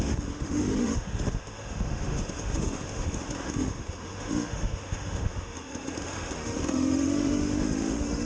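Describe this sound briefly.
Dirt bike engine running and revving up and down as the bike is ridden over rough ground, under a heavy low rumble.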